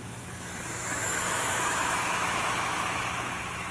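Hornby Flying Scotsman model locomotive and its carriages running past on the track, a whirring rumble that swells as the train draws near, peaks in the middle and fades as it moves away.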